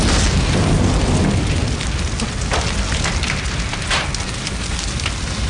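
A fire blazing: a steady, loud rushing noise with a deep rumble underneath and sharp crackles scattered through it.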